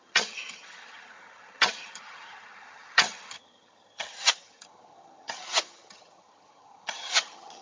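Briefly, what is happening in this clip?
A black walnut self bow shooting arrows.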